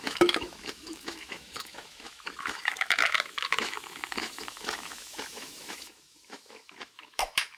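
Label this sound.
beer pouring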